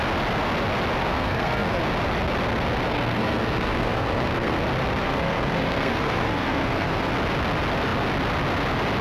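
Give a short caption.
Gasoline engine and propeller of a Yak 54 RC aerobatic plane in flight, heard from a camera on the rudder in the airflow: a dense, steady rush of engine, propeller and wind noise.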